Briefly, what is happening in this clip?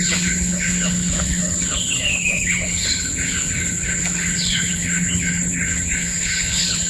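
Tropical forest ambience: a steady high-pitched insect drone and a fast pulsing trill.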